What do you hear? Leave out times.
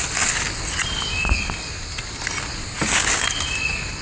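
Night forest insects such as crickets trilling steadily.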